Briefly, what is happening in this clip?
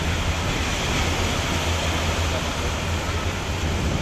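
Small waves washing onto a sandy beach in a steady wash of surf that swells gently now and then, over a low rumble of wind on the microphone.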